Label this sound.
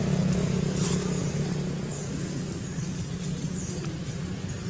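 vehicle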